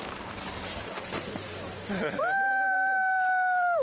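Outdoor background noise with faint voices, then a person's voice holding one long, high, steady note for about a second and a half near the end.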